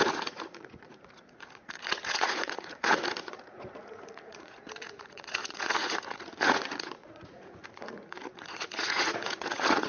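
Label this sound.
foil wrapper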